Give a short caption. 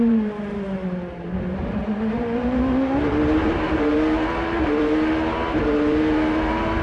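Onboard sound of an Acura prototype race car's engine at high revs, the pitch stepping with gear changes.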